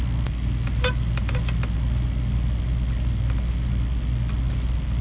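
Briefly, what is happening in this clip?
Steady low background rumble.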